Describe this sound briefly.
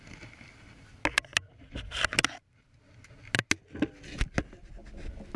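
Wind rumbling on a body-worn camera's microphone while a heavy spinning rod and reel are worked in a fight with a big fish.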